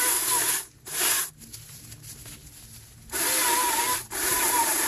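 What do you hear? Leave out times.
Electric chainsaw cutting saplings and brush in a series of bursts, its motor whine wavering in pitch and stopping between cuts.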